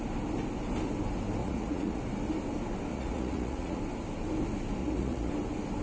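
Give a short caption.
Steady running noise inside the passenger car of a 1963 PaFaWag EN57 electric multiple unit: an even low rumble from the wheels and running gear under the floor.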